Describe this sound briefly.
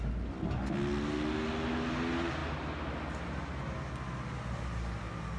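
An engine running steadily with a low hum.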